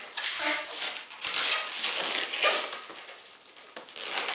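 Inflated latex modelling balloon squeaking and rubbing in the hands as it is twisted into sections.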